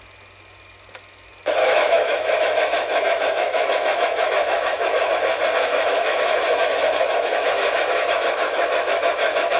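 A machine starts up suddenly about one and a half seconds in and runs on steadily with a fast, even clatter.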